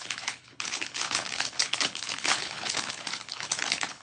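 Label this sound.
wrapping paper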